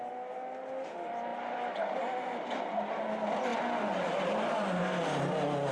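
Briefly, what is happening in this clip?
Two World Rally Cars' 1.6-litre turbocharged four-cylinder engines at full stage pace, each approaching and passing with revs rising and falling through gear changes.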